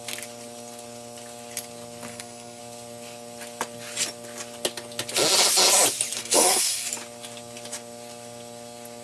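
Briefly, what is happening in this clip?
A steady machine hum runs under scattered knocks and clatter of loose concrete block and rubble being worked by hand.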